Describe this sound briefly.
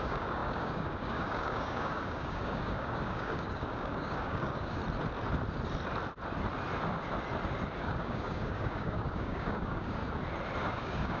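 Onboard sound of a Skysurfer RC foam plane in flight, heard through a keychain camera's small microphone: a steady rush of wind mixed with the hum of its electric motor and propeller.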